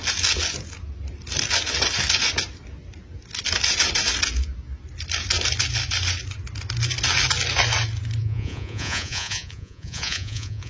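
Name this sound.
toy on carpet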